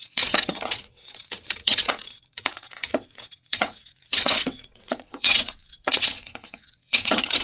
Sound effects > Objects / House appliances
Clatter of glass falling onto glass from a short distance, no shatter
The sound of glass falling on glass. Could be used for a breaking a window, or in my case I used it for a monster crawling through a broken window. Made in studio, no background noise.
breaking, clatter, falling